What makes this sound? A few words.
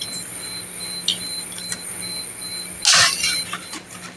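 wire stripping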